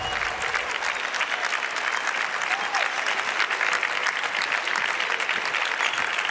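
A crowd of people clapping: steady, dense applause.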